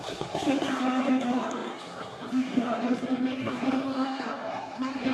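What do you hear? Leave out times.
A basketball being dribbled and bounced on a concrete court, with repeated sharp bounces, under a steady mix of raised voices from players and spectators calling out through the play.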